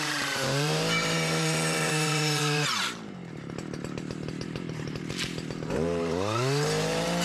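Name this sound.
clearing saw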